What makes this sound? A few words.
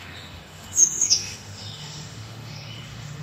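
jet airliner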